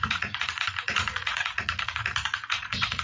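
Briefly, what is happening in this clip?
Vortexseries VX5 Pro mechanical keyboard with stock KTT Sea Salt linear switches and holee-modded stabilizers being typed on quickly and steadily.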